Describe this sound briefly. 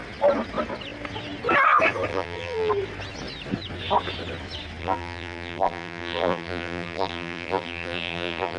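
Chickens clucking on and off in short calls.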